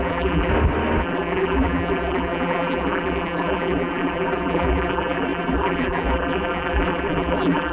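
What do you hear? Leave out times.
Motorboat engine running steadily at towing speed, heard from aboard the boat, with an even hum and no change in pitch.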